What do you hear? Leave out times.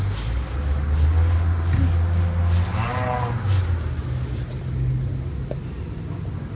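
Crickets chirping outdoors in a steady, even rhythm.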